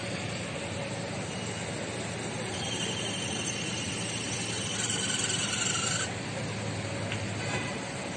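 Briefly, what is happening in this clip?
Steady hiss of rain and traffic on a wet city street.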